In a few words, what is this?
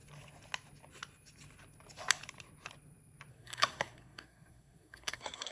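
electric motor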